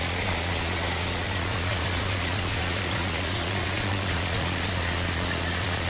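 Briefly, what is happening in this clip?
Steady hum of aquarium air pumps and filters, with water bubbling and trickling from the aeration; the hum changes slightly a couple of times.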